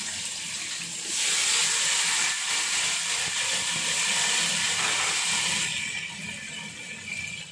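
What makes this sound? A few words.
sizzling oil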